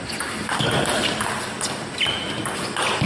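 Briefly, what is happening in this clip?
Table tennis rallies: the ball is struck back and forth, making quick, uneven clicks off the bats and bouncing on the table.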